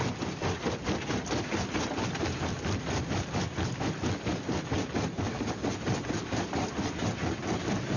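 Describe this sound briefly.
Fintec 1107 jaw crusher crushing limestone. The diesel power unit runs under load, and the swinging jaw gives a fast, even beat, mixed with the grinding and knocking of rock in the crushing chamber.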